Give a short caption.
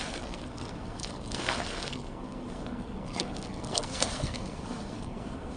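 A hooked bass thrashing at the water's surface beside a kayak.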